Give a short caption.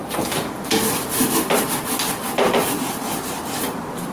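Steady hand rubbing and scrubbing of an applicator on wood while finishing a drawer.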